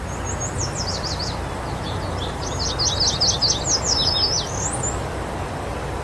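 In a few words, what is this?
bird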